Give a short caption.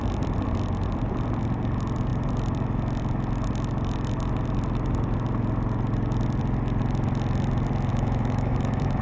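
Harley-Davidson V-twin motorcycle engine running on the road.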